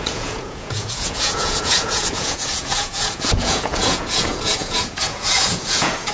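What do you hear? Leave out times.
A brush being worked over spruce boards, spreading oil in quick back-and-forth strokes: a faint run of dry rubbing swishes.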